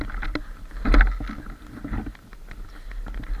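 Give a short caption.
Footsteps crunching through deep snow: an uneven run of short crunches and crackles as someone wades along, over a low rumble of movement on a body-worn microphone.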